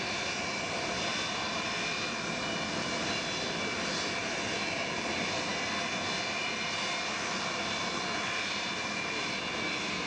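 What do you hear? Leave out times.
Antonov An-124-100 Ruslan's four D-18T turbofan engines running steadily: a dense jet rush with several high, steady whining tones over it.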